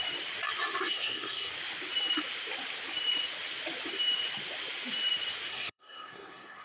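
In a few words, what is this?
stream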